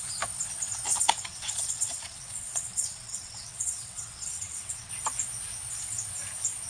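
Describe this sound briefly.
Water splashing into a small pond from a thin falling stream.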